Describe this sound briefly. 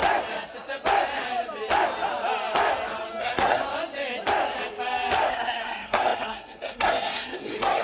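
A crowd of men chanting a noha in unison with matam.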